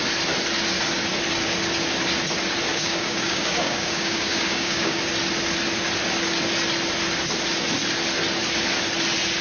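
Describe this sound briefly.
Automatic cartoning machine with a bottle turntable running continuously: a steady hiss with a constant hum beneath it and faint, irregular clicking from its mechanisms.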